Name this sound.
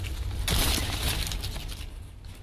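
leaves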